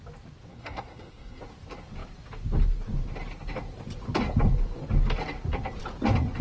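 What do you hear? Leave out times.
A boat cabin rocking in passing wakes: scattered light ticks and clinks of hanging metal hardware and gear, with a few soft knocks and creaks from the hull.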